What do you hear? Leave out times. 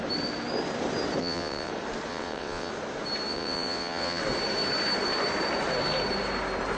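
Road traffic on a busy street: passing jeepneys and other vehicles, their engine and tyre noise swelling as they go by. A high thin whine comes and goes.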